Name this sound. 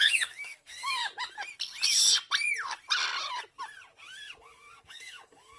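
parrot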